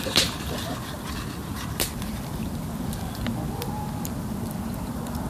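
Two sharp clicks about a second and a half apart, the first much louder, while fresh herbs are pressed into a cast-iron teapot, with faint scattered ticks over a steady low background.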